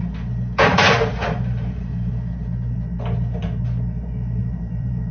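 Kitchen clatter of dishes and a foil pan being handled and set down on an electric stove top: a sharp knock about a second in, then a few lighter clicks a little past three seconds, over a steady low hum.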